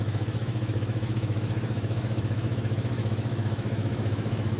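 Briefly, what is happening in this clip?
Motorboat engine running steadily at an even pitch, with a constant hiss over it.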